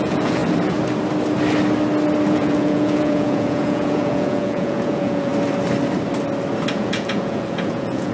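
Scania K270 city bus's diesel engine and road noise heard from inside the cabin as the bus slows on a motorway off-ramp, the engine note falling slowly in pitch. A few short rattling clicks come about three-quarters of the way through.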